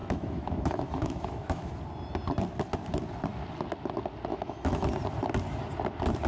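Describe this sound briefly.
Fireworks display going off: a dense, unbroken run of sharp cracks and bangs from many shells bursting in quick succession, over a continuous crackle.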